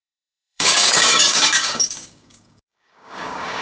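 Glass breaking and shattering about a second in, a sudden crash followed by a second or so of tinkling shards that dies away. Faint outdoor background noise fades in near the end.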